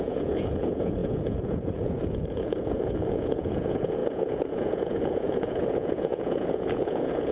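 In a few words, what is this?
skateboard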